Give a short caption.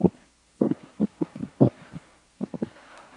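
About a dozen soft, low thuds at uneven intervals, from someone moving about on a stage and handling a bulky object.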